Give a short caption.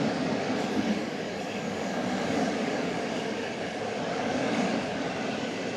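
PKP EP07 electric locomotive passing along a platform, hauling a train of passenger coaches. A whine slowly falls in pitch as the locomotive goes by.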